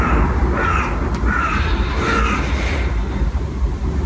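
Four faint bird calls in quick succession, each about half a second long.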